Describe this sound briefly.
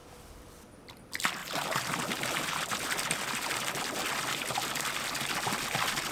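Scattered light clicks and handling sounds.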